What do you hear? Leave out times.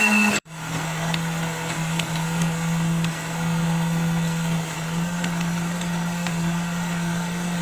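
Electric countertop blender switched on.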